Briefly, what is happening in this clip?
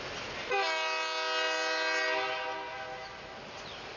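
Diesel locomotive air horn sounding six separate blasts, the fourth the longest, with a low rumble of the slow-moving train underneath.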